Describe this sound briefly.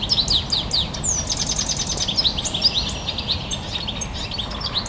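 Songbirds singing in spring woodland: phrases of rapid, high-pitched twittering and trills, with short pauses between them.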